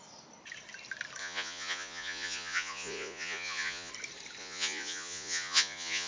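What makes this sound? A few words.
liquid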